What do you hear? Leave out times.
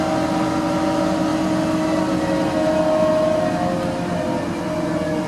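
Liebherr LTM1350-6.1 mobile crane's diesel engine and hydraulics running steadily under load while it holds and slews a suspended steel staircase, with a whine of several held tones that shift slightly in pitch over a low rumble.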